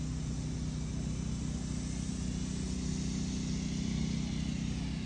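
Mud drag Ford Ranger truck's engine idling steadily.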